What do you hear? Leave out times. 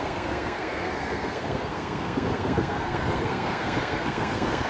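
Steady road-traffic noise.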